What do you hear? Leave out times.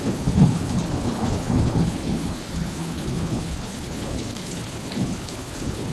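Heavy rain falling steadily with thunder rumbling.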